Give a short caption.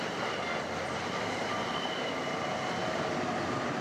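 NJ Transit passenger train of bilevel coaches passing at speed.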